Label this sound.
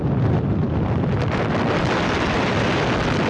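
wind noise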